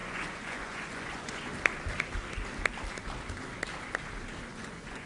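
Audience applauding with light, scattered clapping, a few single claps standing out louder, dying away near the end.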